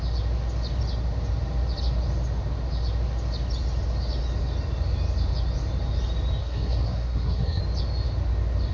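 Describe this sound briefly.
Outdoor ambience.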